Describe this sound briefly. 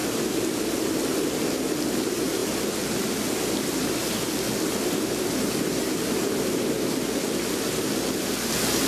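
Steady, loud rush of water churned by whirlpool jets.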